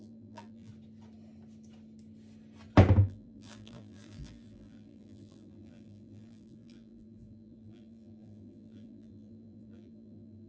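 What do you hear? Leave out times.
Handling noise.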